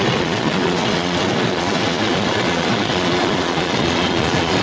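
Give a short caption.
Freight wagons rolling past at speed: a steady rush and rumble of steel wheels on rail, with a clickety-clack of wheels over rail joints.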